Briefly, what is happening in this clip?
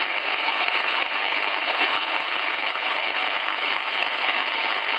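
Tecsun PL-450 portable shortwave radio tuned near 2130 kHz, giving a steady hiss of band noise with scattered crackles and no voice traffic.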